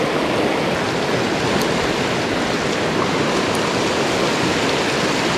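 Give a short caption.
Steady rush of a fast mountain trout stream running high after days of rain, water pouring over rocks and rapids.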